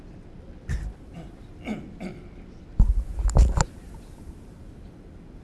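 A person clearing their throat close to a microphone, with short rough vocal sounds about one and a half seconds in and a loud cough-like burst a little past the middle.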